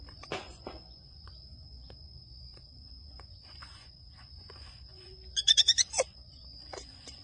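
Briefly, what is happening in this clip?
Infant monkey giving rapid bouts of shrill, high-pitched screeching calls.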